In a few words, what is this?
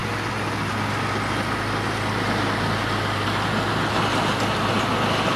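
motor grader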